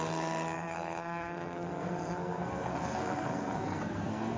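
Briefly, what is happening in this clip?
Several race car engines running and revving as the cars pull away one after another, each engine note rising as it accelerates and overlapping with the next car's.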